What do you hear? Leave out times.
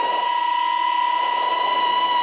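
FPV freestyle quadcopter's brushless motors (iFlight Xing 2206 2750kv on Ethix S3 props) whining at a steady pitch, heard on the onboard camera.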